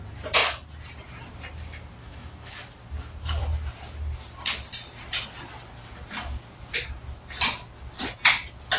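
Clothes hangers clicking and clacking against the metal rail of a clothes rack as shirts are hung, a scattering of short, sharp ticks, most of them in the second half.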